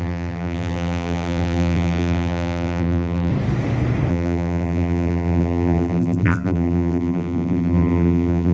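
Car engine running steadily at idle, a continuous low hum, with a brief chirp partway through.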